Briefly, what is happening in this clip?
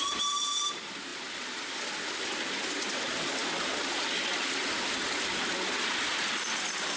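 Miniature steam railway train running steadily along the track.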